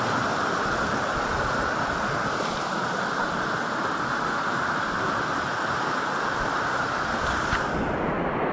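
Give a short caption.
Rushing water of a shallow rocky stream running over small rapids, a steady hiss.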